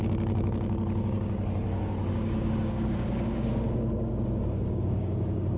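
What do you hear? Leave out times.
Tube-chassis race car's engine running at a steady idle.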